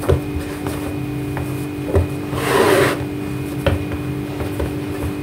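Hands pressing and flattening crumbly chickpea-flour dough on a bamboo cutting board: a few faint soft taps and a brief rubbing swish about halfway through, over a faint steady hum.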